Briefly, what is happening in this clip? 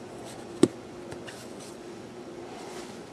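Handling noise from a microphone pop filter.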